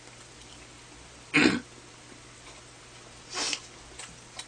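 A person gives a short throat-clearing cough about one and a half seconds in, and a second, fainter one about two seconds later.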